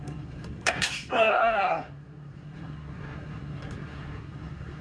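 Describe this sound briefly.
Pneumatic nail gun fastening soffit boards overhead.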